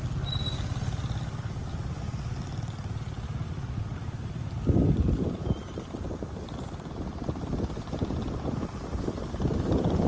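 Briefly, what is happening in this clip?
Wind buffeting the microphone and road noise from a vehicle moving along a wet road.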